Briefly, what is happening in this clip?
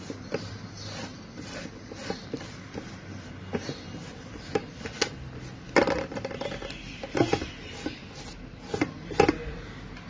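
Fingers smearing thick gram-flour batter over a colocasia leaf on a metal surface.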